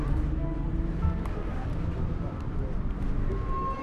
Changing sounds along the High Street, Worcester, UK - Shops-People
Recorded during a walk along the High Street shopping area with snatches of conversations, street entertainers and the changing ambient image as I visit locations and change direction.
England, United Kingdom, 4 July